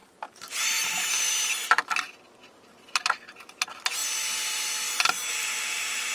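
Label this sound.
power tool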